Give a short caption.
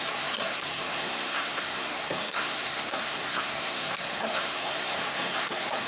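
Small screwdriver tip clicking and scraping against a hand-brake master cylinder as the piston is held in and an O-ring is worked under the lip of its bore: faint, irregular ticks.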